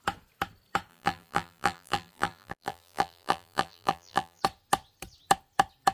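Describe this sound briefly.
Cleaver on a wooden chopping block.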